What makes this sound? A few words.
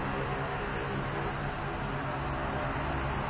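background noise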